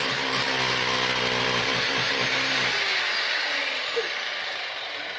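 Corded electric rotary hammer chiselling at a floor. It runs for about three seconds and is then released, and the motor winds down with a falling whine.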